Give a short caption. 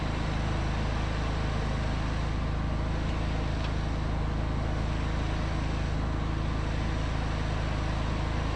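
Mini skid steer's engine running steadily as the grapple lifts and loads logs.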